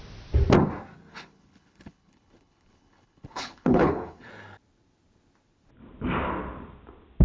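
A wheelless skateboard deck snapped and flipped on carpet, three tricks in a row: a brushing scrape of wood on carpet, then heavy thuds as the deck and the rider's feet land. The loudest and longest thudding is near the end.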